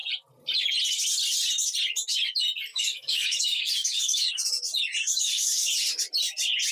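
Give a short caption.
A flock of budgerigars chattering and warbling.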